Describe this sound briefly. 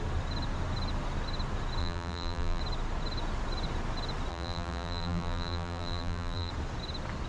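Rushing water from the waterfall's stream, a steady hiss across all pitches.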